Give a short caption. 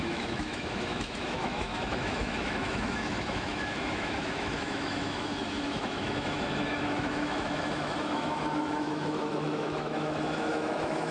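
Electric multiple-unit train departing and accelerating past: its traction motors give a whine in several tones that climbs in pitch as it gathers speed, over the rumble and clatter of the wheels on the rails.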